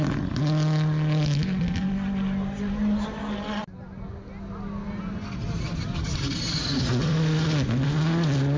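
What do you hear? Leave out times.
World Rally Car engines at high revs, passing on a gravel stage. The engine note holds, dips briefly and steps in pitch with gear changes and throttle lifts.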